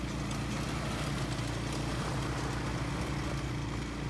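ATV engine running steadily, with an even low hum under a rough hiss of noise.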